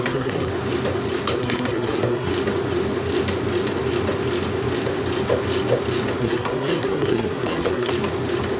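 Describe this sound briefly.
Washing machine running: a steady motor hum and drum rumble, with faint regular ticking over it.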